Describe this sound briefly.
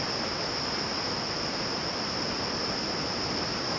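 River rapids rushing around a whitewater kayak.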